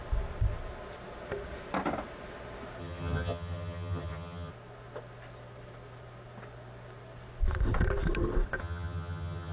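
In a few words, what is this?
scraping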